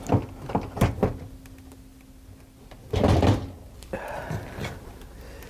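Metal clicks and clunks of a GE dishwasher door's steel hinge arms being lined up and seated on their hinge pins. A few light clicks come first, the loudest clunk about three seconds in, then a short scraping rub.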